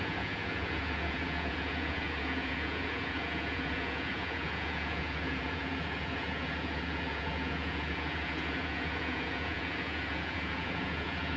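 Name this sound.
pushback tug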